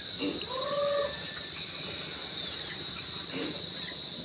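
Chickens clucking: a few short clucks and one drawn-out call that rises and falls about a second in, over a steady high-pitched hiss.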